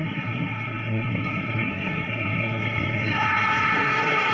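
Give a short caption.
KAI CC 206 diesel-electric locomotive at the head of a passenger train running through the station without stopping. It sounds two long horn blasts.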